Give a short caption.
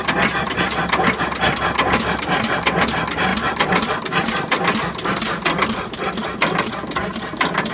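6 hp Associated hit-and-miss gas engine running.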